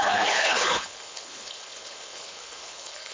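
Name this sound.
water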